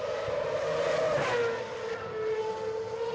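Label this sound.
race car engine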